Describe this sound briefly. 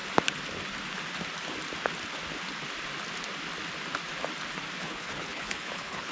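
Steady rain falling, an even hiss with scattered louder drops ticking at irregular intervals.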